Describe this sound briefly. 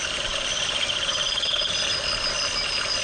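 Night chorus of repeated animal calls.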